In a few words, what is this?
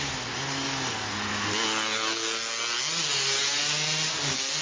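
dirt bike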